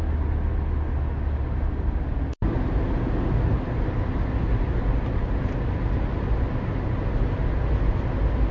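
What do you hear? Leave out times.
Car driving at road speed, heard from inside the cabin: a steady low engine and tyre rumble.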